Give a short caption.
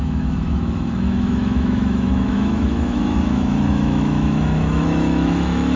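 1976 Ford Highboy pickup's gas engine pulling a weight-transfer sled at full throttle, its note rising steadily in pitch as it drags the sled down the track.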